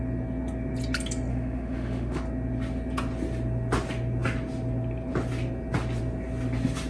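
A steady low hum with about eight short, faint clicks and ticks scattered through it.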